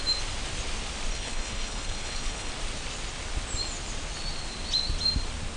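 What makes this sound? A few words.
songbird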